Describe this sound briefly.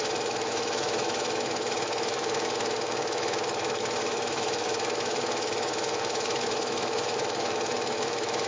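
Cine film projector running steadily, its motor and film-advance mechanism making a continuous mechanical whirr.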